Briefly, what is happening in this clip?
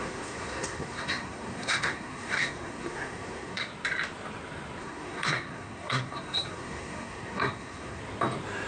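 Small metal parts being handled by hand.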